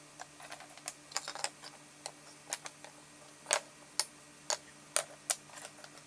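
Small wooden utensil pieces being set down and shuffled on a plywood benchtop: irregular light wooden clicks and taps, the sharpest a little under four seconds in and several more over the next two seconds, over a faint steady low hum.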